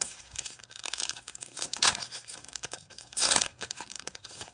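Foil wrapper of a Panini Contenders football trading card pack crinkling and being torn open by hand, with a loud rip about two seconds in and a longer, louder one about three and a half seconds in.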